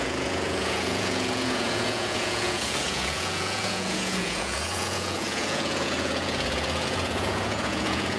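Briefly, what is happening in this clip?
Several old school bus engines revving hard and dropping back again and again as the buses drive and ram one another in a demolition derby.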